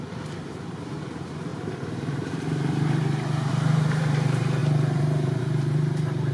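A motor vehicle's engine running, growing louder about two seconds in and then holding a steady low pitch.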